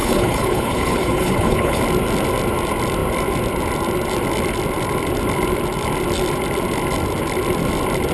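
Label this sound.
wind noise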